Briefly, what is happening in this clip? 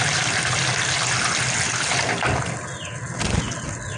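European goldfinch bathing, splashing and fluttering in shallow water.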